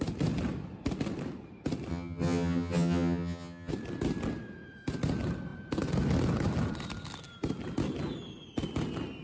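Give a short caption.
Mascletà firecrackers strung on a line explode in a dense, rapid barrage of bangs.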